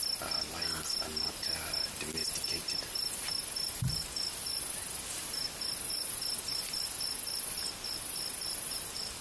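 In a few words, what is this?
insects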